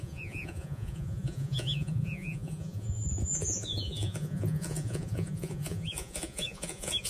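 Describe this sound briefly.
Stainless wire whisk clicking and scraping against a glass bowl as flour is beaten into eggs to make pancake batter.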